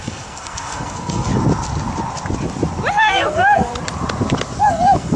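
A horse whinnying: a wavering, high call about two and a half seconds in, then a shorter one about four and a half seconds in, over a low rumble.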